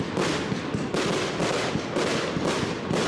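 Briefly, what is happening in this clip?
Consumer firework batteries (cakes) firing in a continuous volley.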